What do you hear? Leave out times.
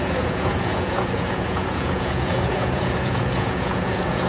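Hand milking a cow: streams of milk squirting in a quick, regular rhythm into a part-full steel bucket. A steady low mechanical drone, like an engine running, goes on underneath.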